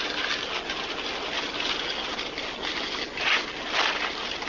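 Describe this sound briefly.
Steady crackling hiss from a small twig fire singeing a spiny cactus stem.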